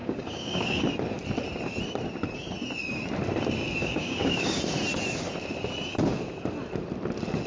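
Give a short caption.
New Year's Eve fireworks going off all over a city neighbourhood.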